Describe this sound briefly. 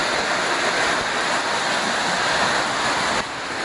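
O scale model trains running on the layout's track, a steady rumble of wheels and motors.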